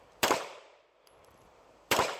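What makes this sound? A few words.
pistol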